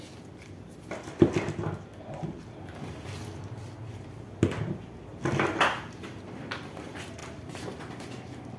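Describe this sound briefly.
Plastic caps being fitted onto small spice shaker bottles by gloved hands, with rustling from the plastic bag of caps: a handful of short clicks and rustles spread out, with quiet between.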